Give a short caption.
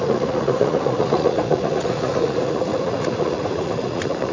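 Distant QJ 2-10-2 steam locomotive hauling a long freight train.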